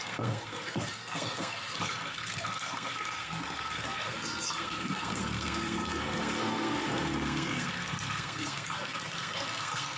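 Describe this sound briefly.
Water pouring from an inlet pipe and splashing steadily into a koi pond. Short high chirps sound now and then over the splashing, with a faint steady whine underneath.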